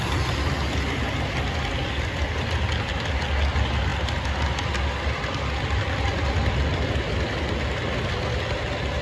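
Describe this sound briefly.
HO scale model freight train, Kato diesel locomotives pulling boxcars, running steadily around the track: wheels rolling on the rails and the locomotive motors running.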